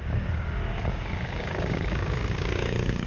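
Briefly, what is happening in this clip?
A motorcycle engine passing.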